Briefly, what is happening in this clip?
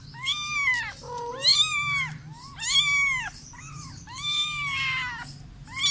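A cat meowing over and over.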